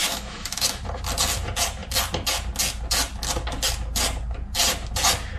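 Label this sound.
ratchet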